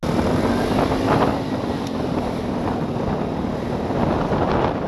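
Wind buffeting the action camera's microphone on a moving Vespa GTS 250 scooter, over the low hum of its single-cylinder engine, which sags slightly in pitch. The sound cuts in suddenly just after the start.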